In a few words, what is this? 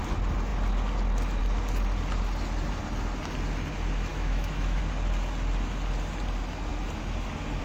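bus engine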